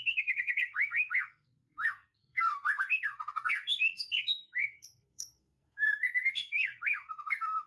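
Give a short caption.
White-rumped shama giving short high chirps.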